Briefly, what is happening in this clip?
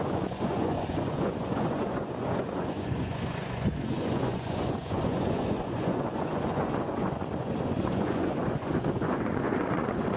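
Mini bike's small single-cylinder engine running steadily under way.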